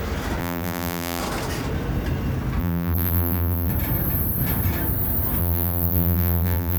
Binaural - Walking along the railroad, I heard some signs that a stalled train may be preparing to move...
CA14 > DR100 MK2
Houston, TX, USA, 16 November 2012, 16:30